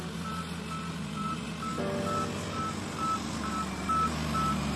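SDLG motor grader backing up: its reversing alarm beeps about twice a second over the steady running of its diesel engine.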